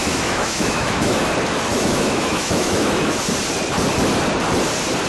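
Many fireworks and firecrackers going off at once, close by: a loud, unbroken barrage of crackling and bangs with no pauses between them.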